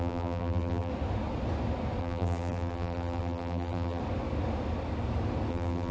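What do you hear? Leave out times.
Steady running noise inside a Fukuoka City Subway Airport Line car: the even rumble and hiss of the train travelling along the line.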